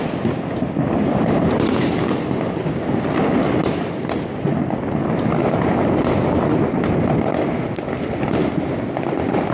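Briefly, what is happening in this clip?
Many fireworks going off at once, near and far: aerial shells and firecrackers banging and crackling without pause, merging into a continuous din.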